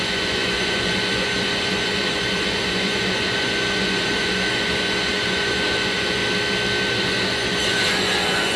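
Table saw running without a cut: a steady motor hum with thin, constant whine tones. A little more hiss comes in near the end.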